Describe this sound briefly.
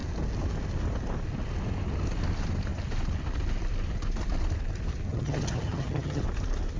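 Wind buffeting a camera microphone as an enduro mountain bike descends a dry dirt trail, over a steady rumble of tyres on dirt. Frequent small clicks and rattles come from the bike over rough ground.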